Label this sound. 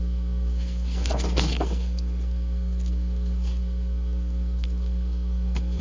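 mains hum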